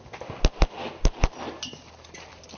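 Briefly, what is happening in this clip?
Pistol shots fired in quick pairs.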